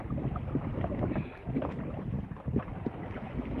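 Wind rumbling on the microphone over the water noise of a small open boat being paddled at sea, its engine not running, with a few faint knocks.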